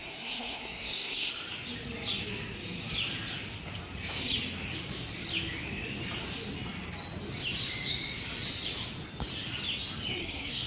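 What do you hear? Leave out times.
Small birds chirping and twittering without a break, a dense run of short, quick calls that slide downward in pitch.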